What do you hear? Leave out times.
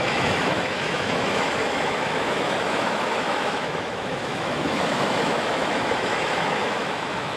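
Small waves breaking and washing up the shore.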